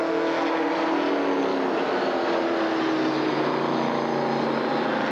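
Stock cars racing around an oval track, several engines running hard together, with their engine notes sliding down in pitch as cars go by.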